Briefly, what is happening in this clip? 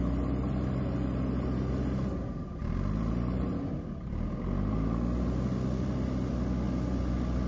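JCB 3DX Eco Xpert backhoe loader's diesel engine running hard under digging load, its pitch dropping briefly several times and climbing back up each time, with a steady high whine above it.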